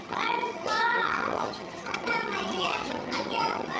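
Young children's voices talking and calling out over one another, high-pitched and overlapping.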